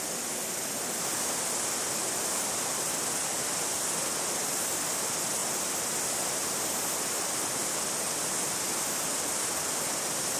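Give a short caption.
Steady rush of river water running over a shallow, rocky riffle, heard close by.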